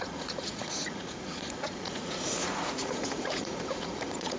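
Newborn pug puppies suckling at their mother's teats: a scatter of small, quick wet clicks and smacks.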